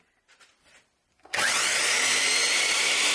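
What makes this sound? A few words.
miter saw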